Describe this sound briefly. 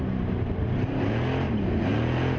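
A stock-bodied oval-track race car's engine heard from inside the cockpit, loud and continuous.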